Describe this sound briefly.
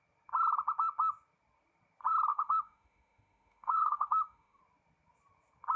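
Zebra dove (perkutut) cooing.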